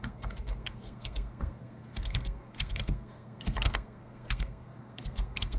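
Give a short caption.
Fingers typing on a backlit computer keyboard: quick, irregular runs of key clicks with short pauses between them.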